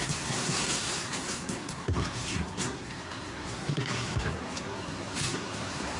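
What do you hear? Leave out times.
Light clicking and rustling.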